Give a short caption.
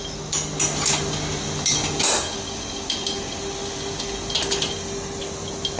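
Hand tools clinking and tapping on a motorcycle fork and its steel clamp ring: scattered sharp metallic clicks.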